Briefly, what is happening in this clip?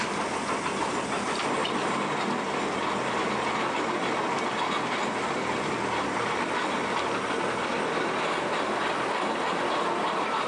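Steam dragline working: its steam machinery runs with a steady, dense clatter and hiss while the chain-hung bucket is dragged through the dirt and hoisted.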